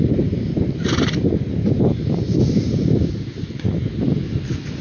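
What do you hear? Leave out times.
Horses close by, with a horse whinnying, over a low, uneven rumble that swells and fades throughout.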